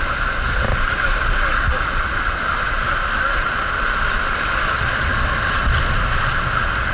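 Steady rush of a shallow river flowing over rocks and riffles around an inflatable raft.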